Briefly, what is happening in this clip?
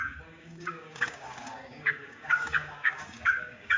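Yellow-vented bulbul (trucukan) calling in an excited 'ngekek' run.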